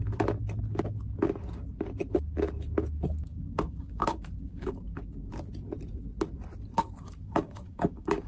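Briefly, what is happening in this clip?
Close-miked chewing of Turkestan edible clay in paste form.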